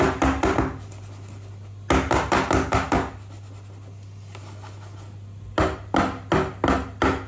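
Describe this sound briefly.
A metal loaf tin of cake batter being rapped against the kitchen counter in three quick runs of about six knocks each, settling the batter and knocking out air bubbles.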